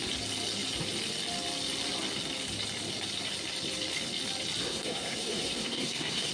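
Butter sizzling as it melts in a hot nonstick frying pan on a gas burner, a steady hiss.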